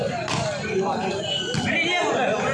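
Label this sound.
whistle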